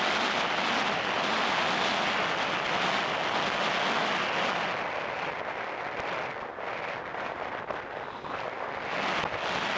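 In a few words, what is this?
wind noise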